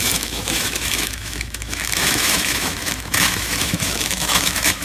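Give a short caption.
Crumpled brown kraft packing paper being pulled out of a cardboard shipping box, crinkling and rustling in irregular bursts.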